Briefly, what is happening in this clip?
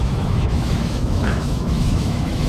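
Tack rag wiping over the sanded fiberglass hood of a Factory Five Type 65 Daytona coupe in repeated strokes, a steady rubbing hiss, to lift dust before priming.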